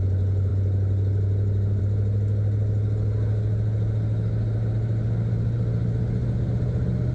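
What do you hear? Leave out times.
1970 Chevy C50 dump truck's engine pulling away through the gears, heard from inside the cab.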